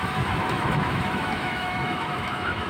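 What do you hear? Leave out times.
Vehicle rumbling along a road.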